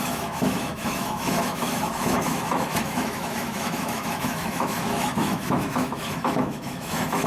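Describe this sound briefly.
Wire grill brush scrubbing back and forth over the metal grates of a gas grill: a continuous scraping rasp of wire bristles on metal, made up of many short strokes.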